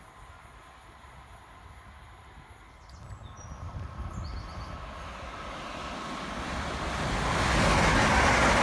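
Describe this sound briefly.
Electric multiple-unit passenger train passing through the station on the main line.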